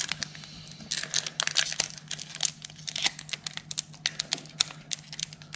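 Pokémon booster pack's plastic foil wrapper crinkling and crackling between fingers as its sealed top edge is picked at and torn, in many small irregular crackles. The pack is hard to tear open.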